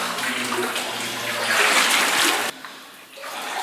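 Footsteps wading through shallow water in a flooded mine tunnel, the water sloshing and splashing around the legs. The sloshing stops suddenly about two-thirds of the way through, and a quieter stretch follows.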